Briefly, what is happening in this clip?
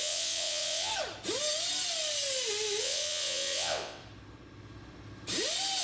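Die grinder with a 50-grit Roloc disc grinding the cutting edge of a steel lawnmower mulching blade, sharpening it: a high whine that sags in pitch each time the disc bites the metal. It runs in several passes.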